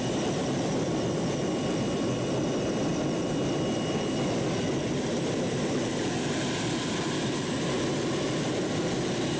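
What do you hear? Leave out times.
Helicopter engine and rotor running loudly and steadily, heard from inside the cabin.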